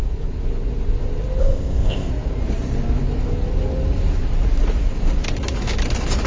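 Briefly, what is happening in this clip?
Motor vehicle running through city traffic: a steady low rumble, with an engine note that rises and falls several times.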